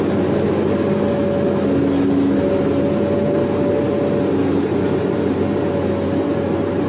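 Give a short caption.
Multi-axle heavy-load transporter running as it crawls past: a steady engine drone with a constant whine over it and a lower hum that comes and goes.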